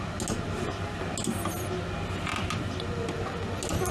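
A handful of faint, scattered clicks of a computer mouse, spaced unevenly over a few seconds.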